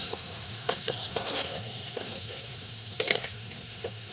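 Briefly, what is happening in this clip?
Pork pieces with onion and spices sizzling in a hot kadhai (wok) as a metal spoon stirs them, scraping and clicking against the pan at irregular moments over a steady frying hiss.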